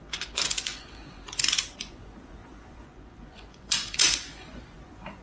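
Ratchet wrench clicking as a connecting-rod cap bolt on a Toyota 5E-FE engine is tightened: short runs of rapid clicks about a half and one and a half seconds in, then two sharper clicks about halfway through.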